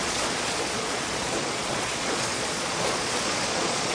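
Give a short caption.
Steady rain from a tropical storm falling on the glass dome roof over an indoor pool, with a few faint taps of drops.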